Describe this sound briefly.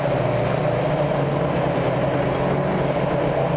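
DJI Phantom quadcopter's motors and propellers humming steadily, heard from its onboard camera.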